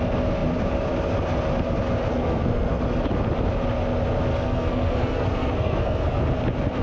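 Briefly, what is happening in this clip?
Jet boat under way at speed on a river: a steady engine drone with the rush of water and wind over the hull.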